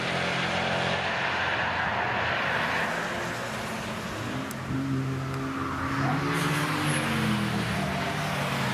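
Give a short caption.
Several performance cars passing one after another at speed on a racetrack.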